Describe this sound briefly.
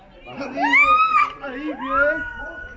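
A woman squealing in fright as she is swung out high on a rope swing.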